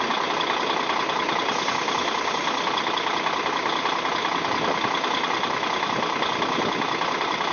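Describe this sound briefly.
KamAZ truck's diesel engine idling steadily.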